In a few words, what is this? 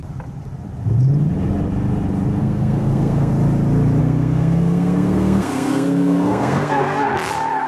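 car engine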